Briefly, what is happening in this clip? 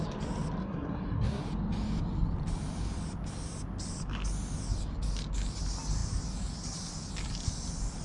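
Aerosol spray paint can hissing steadily as paint is sprayed onto a truck's side.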